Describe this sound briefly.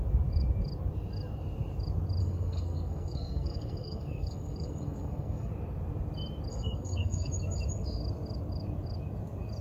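Outdoor nature ambience: insects chirping in a steady pulsing rhythm throughout, with a few bird calls.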